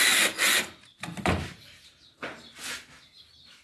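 Cordless 12 V drill-driver backing a screw partly out of a wooden block, running steadily and stopping about half a second in, with one short final burst. A sharp knock follows about one and a half seconds in, then a few fainter knocks.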